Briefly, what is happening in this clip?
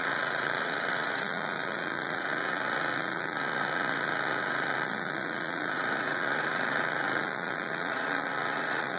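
ETQ diesel-engine air compressor running steadily with a loud, even mechanical noise.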